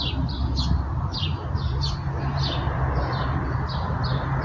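Songbirds singing: a steady run of short, high chirps that fall in pitch, about three a second, over a steady low rumble.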